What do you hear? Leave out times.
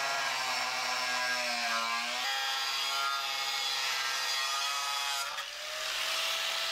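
Corded angle grinder cutting through a small piece of sheet metal on a car's front support, a steady whine that sags and rises in pitch as the disc bites.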